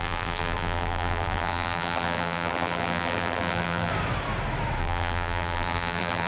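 2002 Freightliner semi truck's diesel engine heard inside the cab, revved twice from idle: each time the pitch rises quickly and then falls back slowly.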